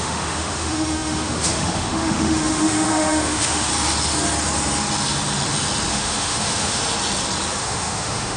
siegburg, motorway service area
recorded june 30th, 2008.
project: "hasenbrot - a private sound diary"